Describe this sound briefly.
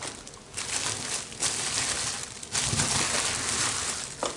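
Clear plastic shrink film crinkling and rustling softly as it is handled and pressed under a hand-held shrink-wrap sealer bar, with a few light clicks and one short low thump.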